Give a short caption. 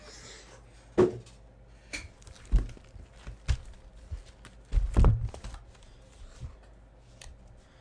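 A cardboard shipping case being cut open and handled: tape being slit and torn, flaps and boxes rustling and knocking.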